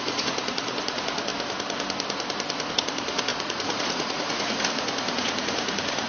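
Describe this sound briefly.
Strip chart recorder running, its chart drive ticking rapidly and evenly as the paper feeds under the pen, over a steady low hum.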